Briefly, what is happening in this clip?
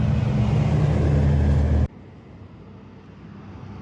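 Heavy semi-trailer trucks passing close by one after another, their diesel engines droning deep and steady as each one swells and fades.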